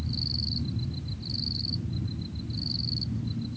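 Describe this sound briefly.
Crickets chirping.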